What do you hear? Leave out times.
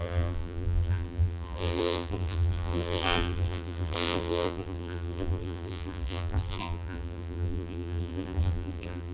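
Fork and spoon clinking and scraping against a ceramic bowl, with chewing and noodles being slurped in short noisy pulls.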